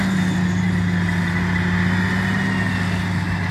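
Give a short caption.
John Deere rubber-tracked tractor running steadily as it tows a drill across the field.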